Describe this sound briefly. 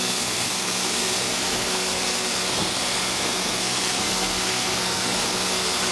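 Weigh wagon's auger unloading soybeans, a steady rushing hiss of pouring grain over an engine's hum.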